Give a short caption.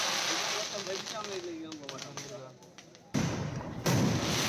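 Aerial fireworks going off.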